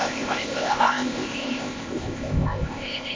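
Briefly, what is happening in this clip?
Inline skate wheels rolling on a race track as a pack of skaters passes, under indistinct voices.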